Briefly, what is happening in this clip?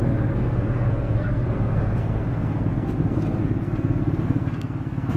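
2003 Ford Windstar's V6 engine idling steadily at about 1,000 rpm, with an even rapid pulsing.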